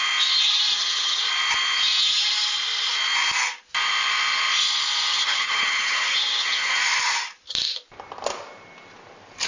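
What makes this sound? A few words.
power tools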